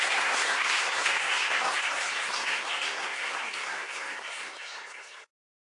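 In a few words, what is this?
audience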